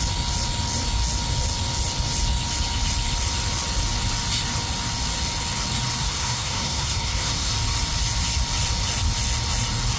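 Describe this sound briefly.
Handheld cordless airbrush with a built-in mini compressor spraying in a steady hiss while light misting coats go back and forth, with a thin steady whine underneath.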